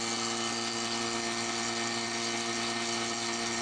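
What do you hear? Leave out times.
Heat gun blowing steadily.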